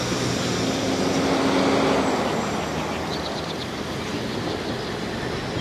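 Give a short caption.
381 series limited-express electric train running in the distance, its low rumble building as it draws nearer. Birds chirp and call over it.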